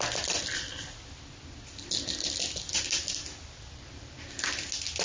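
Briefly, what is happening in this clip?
Plastic ProClean protein swab tube being closed and handled in the fingers.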